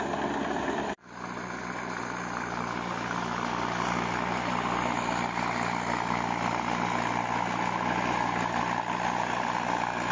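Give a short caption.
Massey Ferguson tractor's diesel engine running steadily under load while pulling a rotary tiller through a flooded paddy field.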